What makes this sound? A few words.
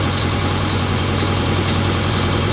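backhoe engine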